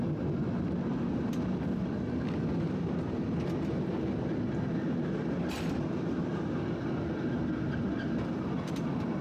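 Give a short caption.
San Francisco cable car rolling along its track: a steady rumble and rattle, with scattered clicks and knocks.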